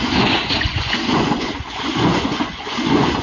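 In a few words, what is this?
water splashing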